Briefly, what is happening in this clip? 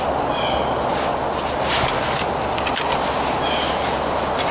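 Insects chirring in a steady high trill.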